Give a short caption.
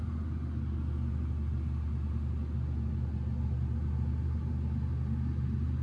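Light aircraft's piston engine and propeller droning steadily in cruise flight, heard from inside the cockpit.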